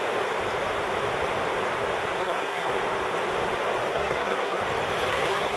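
Steady, even rushing of fast river water around rocks.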